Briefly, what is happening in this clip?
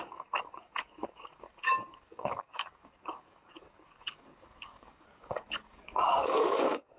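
Close-miked mukbang eating of wontons and noodles in chili-oil broth.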